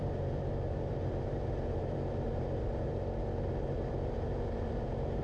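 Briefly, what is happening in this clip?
Motorcycle engine running on the move over a steady low rumble, its pitch shifting several times as the revs change.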